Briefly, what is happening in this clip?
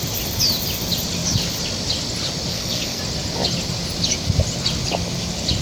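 Small birds chirping repeatedly in short, falling notes over a low outdoor rumble, with a couple of soft thumps.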